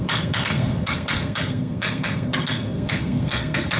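Chalk writing on a blackboard: an irregular run of sharp taps and clicks, a few a second, as each letter is struck onto the board.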